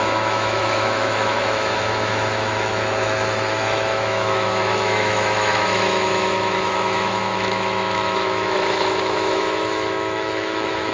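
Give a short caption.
Small engine of a motorised sprayer running steadily at constant speed.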